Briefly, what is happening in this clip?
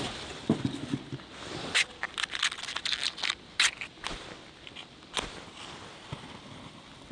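Split kindling being handled in a small metal box wood stove: scattered sharp knocks and clatters of wood against the metal firebox.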